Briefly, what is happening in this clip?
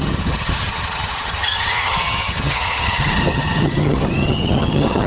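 Traxxas Slash RC truck driving on concrete, heard from a camera on its chassis: its brushless electric motor whines, the pitch rising and falling again and again with the throttle, over a rough rumble of tyres and drivetrain.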